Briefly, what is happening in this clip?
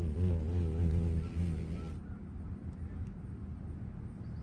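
Giant cicada killer wasp buzzing in flight close to the microphone.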